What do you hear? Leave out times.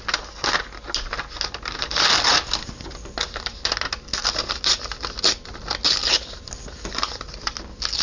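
Paper being torn and handled by hand: irregular short rips and crinkles.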